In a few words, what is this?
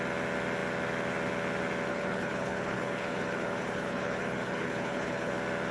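paramotor engine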